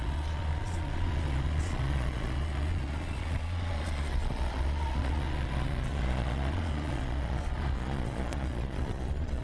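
BMW R 1200 boxer-twin motorcycle engine running under way, its low drone shifting in pitch a few times with the throttle, with wind rushing over the bike-mounted microphone.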